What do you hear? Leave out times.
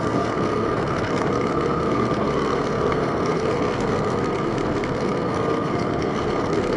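Roland Aircraft Z602 ultralight's engine and propeller running steadily in flight, heard from inside the cockpit.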